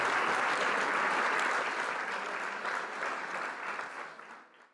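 Crowd applauding, fading out to silence near the end.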